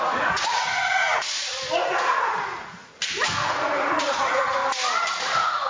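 Kendo sparring: bamboo shinai cracking against armour and each other, with stamping footwork on a wooden floor, amid loud overlapping kiai shouts from several practitioners. There are about five sharp strikes, each followed by shouting.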